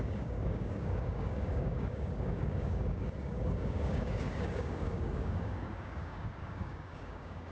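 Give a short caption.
Intermodal freight train of pocket wagons carrying lorry trailers rolling past close by: a loud, steady rumble of wheels on the rails, with wind on the microphone.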